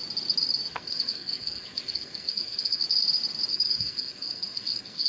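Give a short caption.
Insects chirring: a steady, faint, high-pitched trill that pulses with brief gaps, with a couple of soft low thumps.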